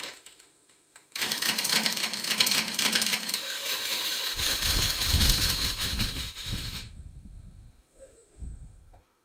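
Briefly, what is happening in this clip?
Bowl gouge cutting the outside of a large green-wood bowl spinning on a wood lathe.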